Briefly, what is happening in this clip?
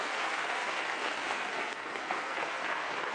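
Studio audience applauding, a dense steady clapping that holds at an even level.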